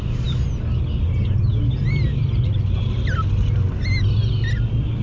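Several birds chirping and giving short sweeping whistles again and again, over a steady low rumble.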